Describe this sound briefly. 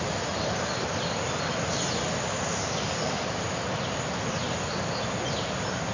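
Outdoor ambience: a steady high-pitched insect drone over a low background hum.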